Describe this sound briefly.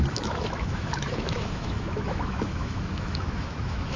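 Kayak paddle strokes in flowing river water.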